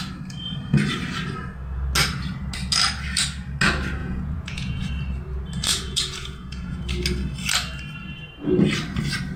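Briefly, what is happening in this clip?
Small plastic domino tiles clicking and clacking as they are handled and slid one by one into a toy domino train's plastic loading magazine.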